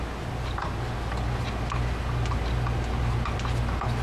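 Light, irregular metal clicks of a screwdriver working the small set screw at the center of a spinning reel's body, over a faint low steady hum.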